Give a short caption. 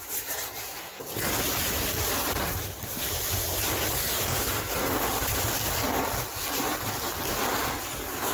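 Fine powder pouring and falling in a heap into a plastic bin, a steady soft rushing hiss.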